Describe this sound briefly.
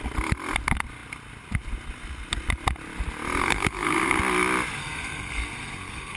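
Dirt bike engine being ridden along a bumpy trail, revving up and dropping back again and again as the throttle is worked, with frequent rattles and knocks from the bike bouncing over the rough ground.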